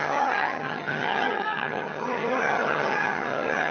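A crowd of many people talking over one another, a dense babble of overlapping voices.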